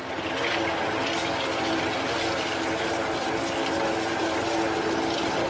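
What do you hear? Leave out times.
Tractor engine running steadily under load as a front-mounted road-verge cutter churns its rows of spiked discs through turf and soil.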